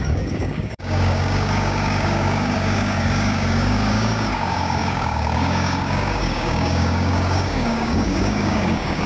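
Off-road competition buggy's engine running hard under load, its pitch wavering as the big mud tyres work through a muddy ditch. The sound breaks off for an instant about half a second in, then resumes.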